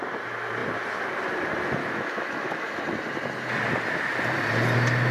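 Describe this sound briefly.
Turbocharged Mitsubishi Lancer Evolution X driving by.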